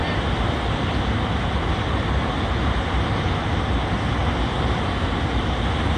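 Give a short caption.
Water pouring over a wide waterfall and running through the river below, heard as a steady, even rush of noise.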